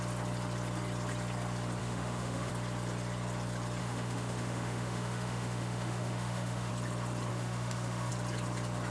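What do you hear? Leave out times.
Aquarium wet/dry filter running: a steady trickle of water over a constant low pump hum.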